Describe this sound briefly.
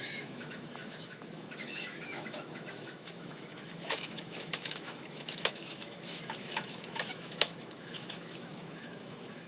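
Sheet-steel desktop computer case and its motherboard being handled and pulled apart.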